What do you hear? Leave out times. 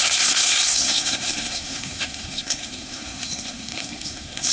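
Garlic dropped into hot oil in a kadai sizzles loudly at once.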